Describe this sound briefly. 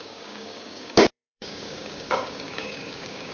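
Metal ladle knocking and scraping against a metal cooking pot as a chunky duck curry is stirred, in irregular clanks over a steady sizzle from the hot pot.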